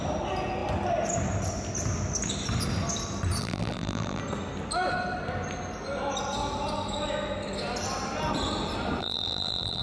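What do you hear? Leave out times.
Basketball game in a large gymnasium: a ball bouncing on the hardwood court amid players' and spectators' voices, all echoing in the hall.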